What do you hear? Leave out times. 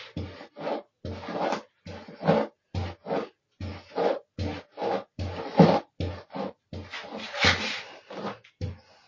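Comb strokes through long wet hair.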